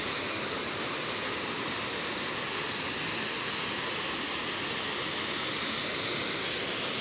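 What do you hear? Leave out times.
Water pouring over a dam spillway and churning into the pool below: a steady rushing noise.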